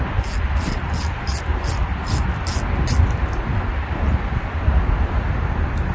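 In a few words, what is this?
ratchet wrench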